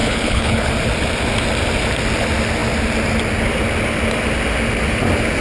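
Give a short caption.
Steady outdoor background noise: a low rumble with a faint steady hum, and a few faint ticks scattered through it.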